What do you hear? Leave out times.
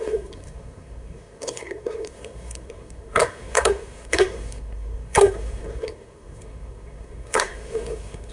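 Thick slime being squeezed and kneaded by hand, with soft sticky squishing and a string of sharp clicking pops.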